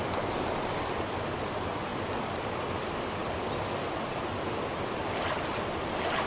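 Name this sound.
stream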